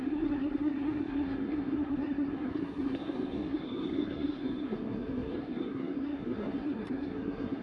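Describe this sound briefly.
Car engine and road noise heard from inside the cabin, a steady drone while driving.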